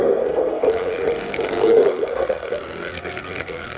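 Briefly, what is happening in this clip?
Muffled underwater water noise in a swimming pool, picked up by a submerged camera.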